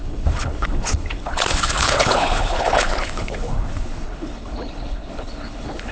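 Bass being landed in a landing net beside a boat: water splashing as the net comes up out of the water about one and a half seconds in, then a sharp knock near the end as the net is set down on the deck.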